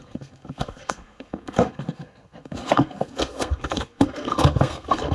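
Light clicks, taps and rustles of a wooden-and-foam toy pizza play set and its cardboard box being handled, with one sharper tap about one and a half seconds in.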